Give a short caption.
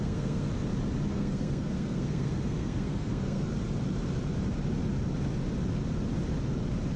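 2019 Ford Mustang EcoBoost's turbocharged 2.3-litre four-cylinder accelerating through the gears, heard from inside the cabin.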